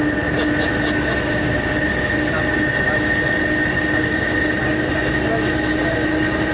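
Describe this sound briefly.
Nohab diesel locomotive heard from its cab while pulling a heavy freight train: the engine runs steadily with several steady whining tones over the rumble of the wheels on the rails.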